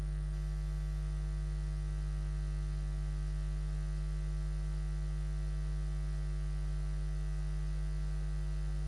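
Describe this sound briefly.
Steady electrical mains hum, a low hum with a ladder of fainter higher buzzing tones above it, unchanging throughout.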